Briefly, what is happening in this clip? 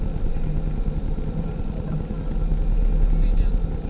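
Vehicle engine running steadily at a crawl, a low hum that swells and eases a little in level.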